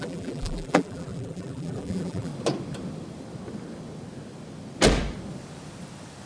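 An SUV's car door slammed shut about five seconds in, one solid thump. A few light clicks come before it.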